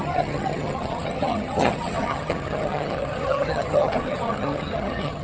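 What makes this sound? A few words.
truck engine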